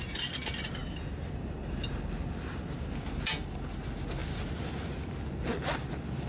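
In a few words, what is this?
hand tools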